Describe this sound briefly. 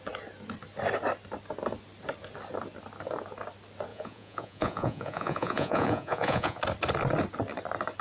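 Scissors and hands working at a clear plastic toy box: irregular snips, clicks, scrapes and crinkles of plastic and card.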